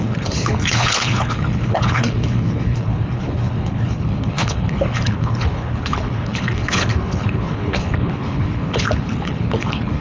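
Pool water splashing around a baby: a burst of splashing about half a second in as the baby goes into the water, then small scattered splashes and sloshing as it floats on its back.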